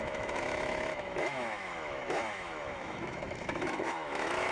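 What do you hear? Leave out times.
1978 Yamaha YZ80's single-cylinder two-stroke engine running as the bike is ridden, its pitch rising and falling as the throttle opens and closes.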